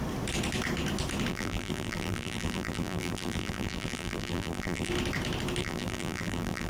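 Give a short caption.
Fast, continuous typing on a Matrix Corsa mechanical keyboard with Cherry MX Black Hyperglide linear switches in an aluminum plate, GMK doubleshot keycaps and no foam.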